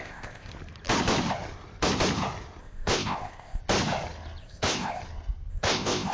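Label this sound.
rifle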